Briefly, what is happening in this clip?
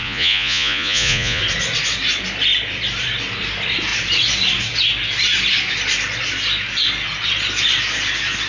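A flock of budgerigars chattering, with many quick high chirps overlapping without a break.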